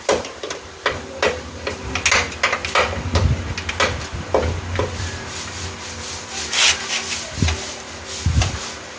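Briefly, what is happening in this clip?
Hand tools and metal parts knocking, clicking and rubbing at irregular moments while a water pump is bolted onto a car engine, with a faint steady hum underneath. Low dull thuds and handling noise come first.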